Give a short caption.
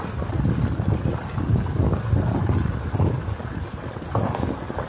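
A vehicle rolling slowly over a rough surface: a low rumble with irregular knocks and rattles, and wind on the microphone.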